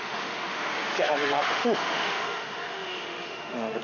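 Noise of a passing vehicle swelling to a peak around halfway and easing off, with a few short voice sounds over it just before the peak.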